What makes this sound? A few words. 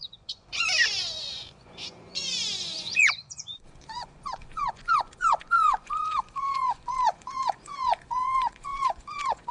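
puppy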